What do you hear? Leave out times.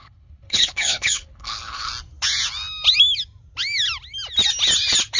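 Ringneck parakeets squawking and screeching in a rapid run of short calls that swoop up and down in pitch.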